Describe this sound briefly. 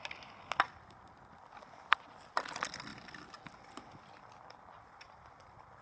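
Inline skate wheels rolling on asphalt, with a string of sharp clacks from a hockey stick striking a street hockey ball and the pavement while stickhandling.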